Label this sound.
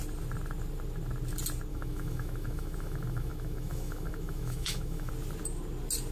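clicks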